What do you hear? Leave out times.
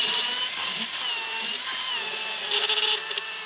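Corded electric chainsaw running and cutting through a log. Its motor whine rises and dips in pitch as the chain bites into the wood, and the sound changes abruptly a few times.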